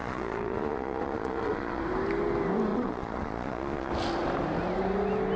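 A herd of cattle mooing, many drawn-out calls overlapping one another, over the steady noise of a car passing on the highway.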